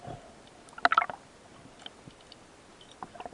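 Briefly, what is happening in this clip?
Muffled underwater ambience through a camera's waterproof housing.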